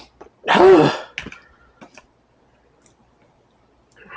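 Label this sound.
cough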